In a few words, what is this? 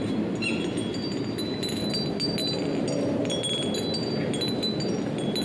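wind chime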